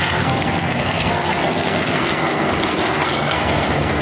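Vought F4U Corsair's 18-cylinder Pratt & Whitney R-2800 radial engine running steadily as the propeller fighter flies past, a loud, even drone.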